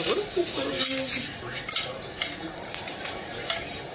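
Plastic-wrapped metal dance-pole sections being handled, giving sharp clicks and clinks about once a second, the loudest ones at the start and about a second in.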